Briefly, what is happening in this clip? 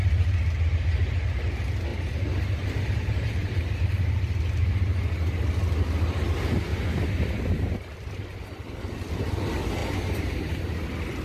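Diesel-hauled passenger train moving through the station.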